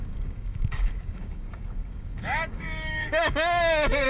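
Wind and water noise on the kayak-mounted camera, then from about two and a half seconds in a person shouting loudly in long calls that slide up and down in pitch.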